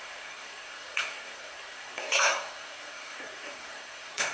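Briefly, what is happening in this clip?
Sharp metallic clicks and pings as charged magnet segments are fitted into the steel magnet ring of an e-rickshaw hub motor.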